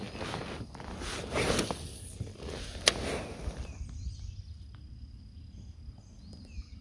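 A cast with a spinning rod: the rod swishes and line runs off the reel, with one sharp click about two and a half seconds in. Then it goes near quiet, with faint high chirps and small ticks.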